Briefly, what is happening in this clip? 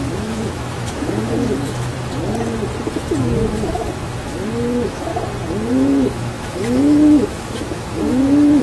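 Domestic pigeons cooing.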